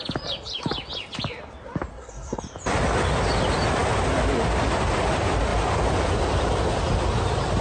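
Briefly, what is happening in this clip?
Footsteps on a path with birds singing.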